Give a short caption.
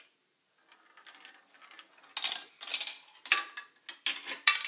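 Marbles running through a marble run: bursts of rolling clatter and sharp clicks as they drop and strike the track, with short quiet gaps between.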